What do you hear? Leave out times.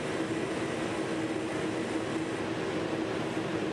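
Steady mechanical hum with a constant low tone over an even hiss.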